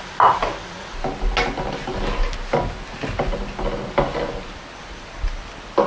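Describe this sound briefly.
Wooden spoon stirring and scraping sliced mushrooms around a stainless steel frying pan in irregular strokes, over a low sizzle from the pan.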